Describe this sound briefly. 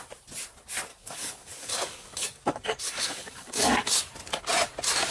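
Quick repeated scraping strokes of yard tools. First a hoe chops and scrapes into grassy soil.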